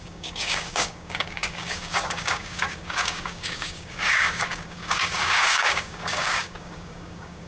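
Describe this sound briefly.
Paper parts list and instruction booklet of a plastic model kit being handled and their pages turned: rustling and flapping in several bursts, with a couple of sharp snaps.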